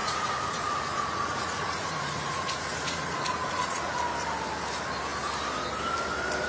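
Emergency-vehicle siren wailing, its pitch sliding slowly down and then back up about four and a half seconds in, over a steady rushing noise with faint scattered clicks.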